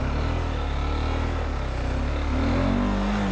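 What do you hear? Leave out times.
Motorcycle engine running at low speed over a steady low engine drone, its revs rising and falling several times as the throttle is opened and closed.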